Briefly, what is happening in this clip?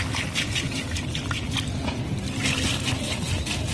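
Water splashing and trickling as a mesh fish net is lifted and moved in shallow pond water, with many small drips and splashes over a low rumble.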